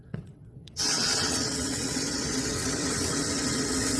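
Kitchen faucet turned on about a second in, then water running steadily from the tap into a bowl of packing peanuts.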